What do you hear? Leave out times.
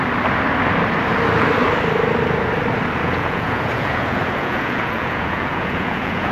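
Road traffic passing by.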